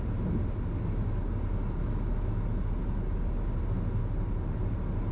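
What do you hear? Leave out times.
Car driving steadily on the open road: an even, low rumble of tyre and engine noise with no change in pace.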